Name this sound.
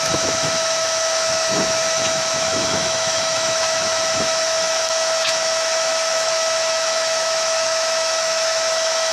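electric vehicle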